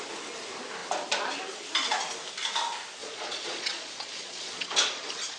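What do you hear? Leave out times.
Metal spoon and chopsticks clinking and scraping against a stone bibimbap pot (dolsot) and ceramic side dishes, in irregular clicks throughout.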